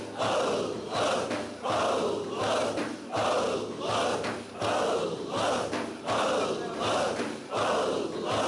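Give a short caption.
Group Sufi dhikr chanting.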